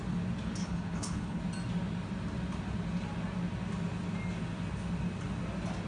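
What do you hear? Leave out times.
Restaurant room tone.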